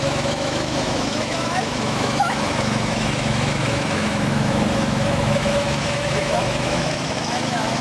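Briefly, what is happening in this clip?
Small single-cylinder gas engine of a hybrid go-kart, a 6.5-horsepower souped-up lawnmower engine, running steadily as the kart drives.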